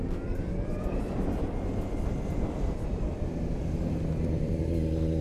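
Riding noise on a Zero FXE electric motorcycle: a rush of wind with the motor's faint whine rising as it accelerates. About four seconds in, a steady low engine-like hum joins in.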